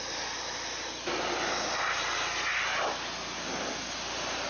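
Black Max pressure washer spraying a high-pressure water jet against house siding and window trim, a steady hiss that grows louder for about two seconds from just over a second in. The machine's motor hums steadily underneath.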